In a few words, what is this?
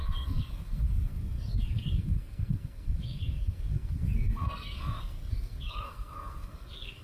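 bird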